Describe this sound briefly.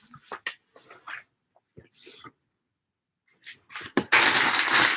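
LEGO plastic pieces being handled and set down on a table: scattered sharp clicks and clatters.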